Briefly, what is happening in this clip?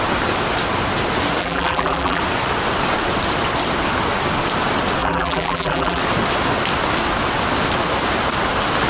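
Steady rain falling: a constant even hiss with many small sharp drop ticks scattered through it.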